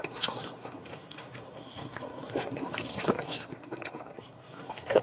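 A person eating close to the microphone: chewing, with irregular clicks and taps of chopsticks against a clay pot and bowl.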